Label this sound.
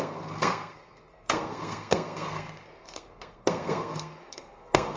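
rifle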